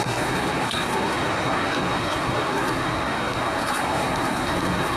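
A small card rubbed and pressed across a mirror screen protector film on a phone screen to push out air bubbles: a few faint squeaks and scrapes, with one sharp click about a second in, over a faint steady hum.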